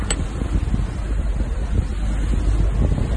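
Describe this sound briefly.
Wind buffeting the microphone as a steady rumble.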